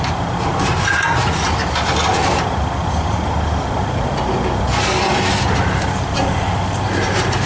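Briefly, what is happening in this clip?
Short strokes of a marking tool scraping on the rusty underside of the truck's steel floor pan as a cut line is drawn: a few brief scrapes.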